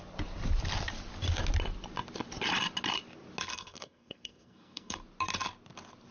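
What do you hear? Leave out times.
A run of sharp clicks and light clinks of a glass jar and its metal screw lid being handled as combed-out cat hair is packed into the jar.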